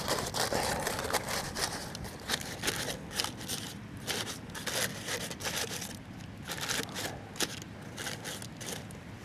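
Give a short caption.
Greaseproof paper crinkling and rustling as it is pushed down into a cast-iron Dutch oven with metal tongs, a steady run of short, sharp crackles.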